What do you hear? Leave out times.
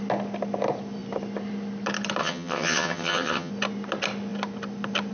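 Irregular small clicks and taps of metal hand tools working the latch and handle hardware on a plastic outboard cowling, over a steady low hum.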